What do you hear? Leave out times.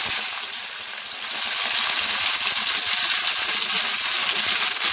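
Chopped tomatoes frying in oil in a pan with a steady sizzle, turned now and then with a spatula.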